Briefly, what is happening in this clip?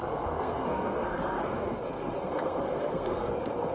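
Train running steadily: continuous wheel and carriage noise heard from on board.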